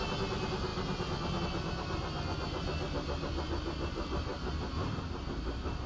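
Ford Mustang drag car's engine heard from inside the cockpit, running at low revs with a quick, lumpy pulse while the car rolls slowly after its pass. Its pitch eases down slightly early on.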